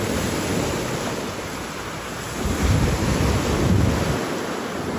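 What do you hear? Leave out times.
Small waves breaking and washing up a sand-and-pebble shore: a steady surf hiss that swells and ebbs.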